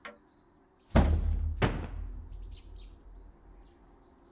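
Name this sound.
ticking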